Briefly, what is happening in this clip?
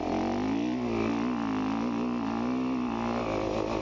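Dirt bike engine revving hard and easing off over and over as it is ridden, its pitch repeatedly climbing and dropping with throttle and gear changes, with a few short knocks.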